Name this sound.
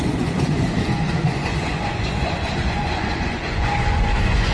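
train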